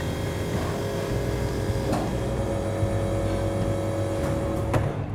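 Chamber vacuum sealer's pump running steadily as it draws the air out of the bag in its chamber, cutting off about four and a half seconds in.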